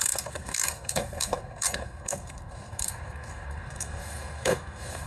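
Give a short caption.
Hand socket ratchet clicking in short runs as it backs bolts out of the Segway X2's aluminium side plate.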